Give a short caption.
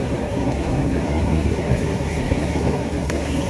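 Steady wind on the microphone with sea surf washing against the shore rocks.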